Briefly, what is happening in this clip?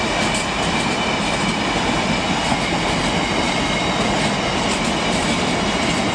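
Freight train hauled by a Class 66 diesel locomotive running through the station with a long rake of box wagons: a loud steady rumble and wheel clatter, with clicks over rail joints and a thin high squeal from the wheels.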